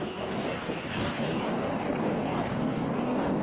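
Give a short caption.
CF-18 Hornet's twin F404 jet engines running as the jet flies low overhead on approach to land with its landing gear down: steady, loud jet noise.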